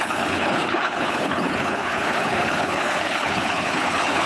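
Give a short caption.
Diesel engines of a Komatsu PC210 hydraulic excavator and a crawler bulldozer running under load while digging and pushing sand.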